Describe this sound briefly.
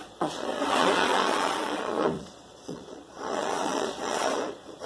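Wooden block rubbed hard back and forth along PVC edge banding on a melamine board edge, pressing the glued banding down so it bonds.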